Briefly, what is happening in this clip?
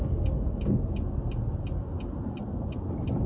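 Car cabin rumble from the engine and tyres.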